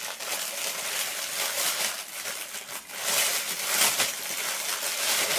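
A package of necklaces crinkling and rustling as it is handled, loudest a little past the middle.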